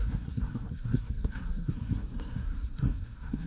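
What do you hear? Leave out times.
Muffled underwater sound picked up through a camera housing as a spearfisher swims: irregular low thumps and knocks of water and gear moving, over a low rumble, with a faint steady high whine.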